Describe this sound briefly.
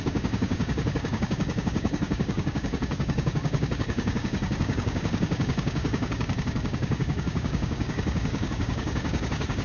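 CH-47 Chinook tandem-rotor helicopter running on the ground with both rotors turning: a loud, steady, rapid chop of the rotor blades.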